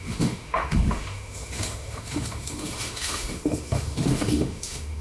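A few light knocks and taps against a quiet room: one about half a second in, then several around three and a half to four seconds in.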